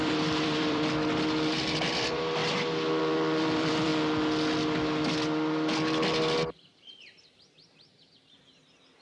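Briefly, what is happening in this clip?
Speedboat outboard motors running flat out in a steady high drone, with the hulls slapping and spray hissing over the water.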